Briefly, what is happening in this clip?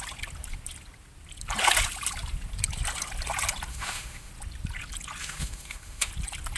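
Hands digging and scraping in damp sand and mud, with scattered rustling. A faint, uneven low rumble runs underneath.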